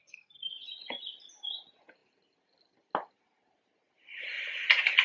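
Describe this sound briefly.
Birds chirping in short high calls, with a couple of sharp clicks.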